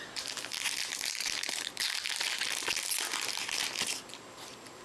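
Foil trading-card pack wrapper crinkling as hands work it open, a dense run of crackles from about half a second in until about four seconds in.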